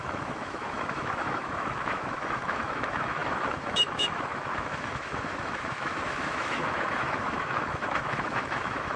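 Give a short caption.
Wind rushing over the microphone of a moving motorcycle, with road noise underneath.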